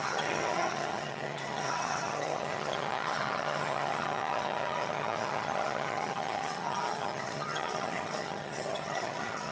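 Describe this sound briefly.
Indoor arena ambience: a basketball bouncing on the hardwood court over a continuous murmur of crowd voices.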